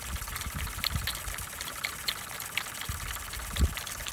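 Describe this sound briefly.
A thin stream of water splashing and trickling steadily from the spout of a small belt-driven model water pump into a brass bowl. A few low thuds come through.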